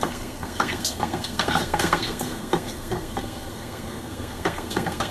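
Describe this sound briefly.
White-eyed conure bathing in a shallow tub of water, dipping and flapping its wings: irregular bursts of splashing and spattering droplets, in several spells with short pauses between them.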